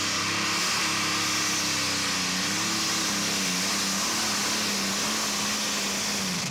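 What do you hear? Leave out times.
Pulling tractor's racing engine held at full throttle through a pull, its pitch staying high and wavering slightly.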